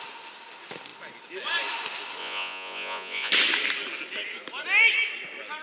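Footballers shouting to each other across the pitch, the loudest call near the end, with a sharp thud of a kicked ball a little past halfway and a few lighter knocks.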